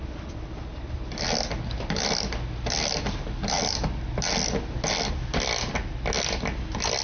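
Ratcheting socket wrench tightening lag screws, the ratchet clicking in short bursts on each back-stroke. About ten bursts come in a steady rhythm, roughly one every three-quarters of a second, starting about one and a half seconds in.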